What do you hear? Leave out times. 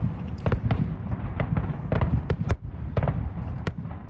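Aerial fireworks display.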